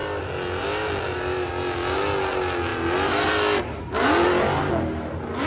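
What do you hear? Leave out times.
Supercharged burnout car's engine revved hard and held high while the rear tyres spin in a burnout.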